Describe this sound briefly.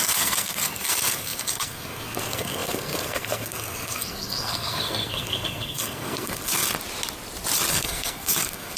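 A fire steel struck over birch-bark tinder and shavings in a folding metal twig stove.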